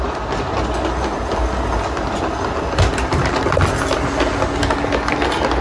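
LGB G scale steeple cab electric locomotive running on the track, its small motor humming and its wheels rolling with irregular clicking over the rails. There is a brief squeak about three and a half seconds in.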